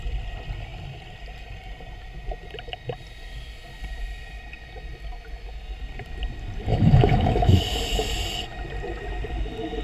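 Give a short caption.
Scuba regulator breathing heard underwater.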